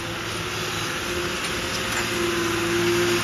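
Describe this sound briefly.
Truck's diesel engine running steadily.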